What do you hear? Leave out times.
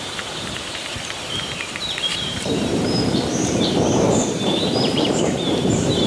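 Small birds chirping and trilling in short, high phrases.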